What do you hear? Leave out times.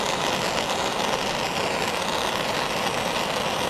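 Propane torch burning with a steady hiss, its flame held on a soldered copper sweat joint to melt the solder so the joint can be pulled apart.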